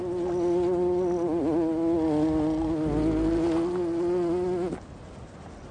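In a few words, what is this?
fly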